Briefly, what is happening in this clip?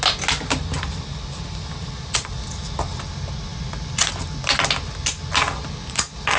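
3D-printed plastic cubes clacking and knocking as they are popped off a flexed magnetic build sheet and tumble onto the printer bed, a dozen or so sharp, irregular clicks. A steady low hum runs underneath.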